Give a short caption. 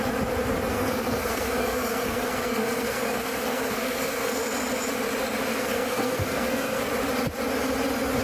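A mass of honeybees buzzing in a steady, loud drone: the colony stirred up and driven from the hive with smoke during a transfer.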